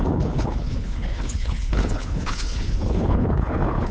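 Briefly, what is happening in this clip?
Mountain bike riding down a rocky dirt trail: knobby tyres rolling over dirt, rock slabs and dry leaves, with frequent clicks and knocks from the bike rattling over bumps, heard through a chin-mounted action camera with wind on its microphone.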